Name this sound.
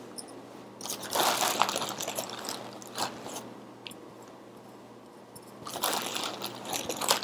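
stuffing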